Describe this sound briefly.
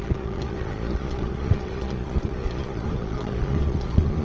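Wind rushing over a bicycle-mounted action camera's microphone while riding, with a faint steady hum from the bicycle's tyres rolling on the path.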